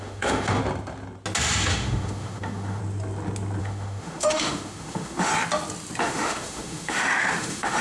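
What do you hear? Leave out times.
A pot of black beans at a rolling boil, with a low steady hum and two sharp knocks.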